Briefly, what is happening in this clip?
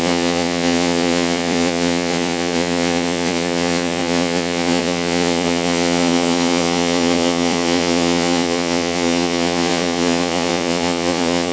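Woodland Mills 122 portable bandsaw mill with its Kohler engine: the engine runs at low speed.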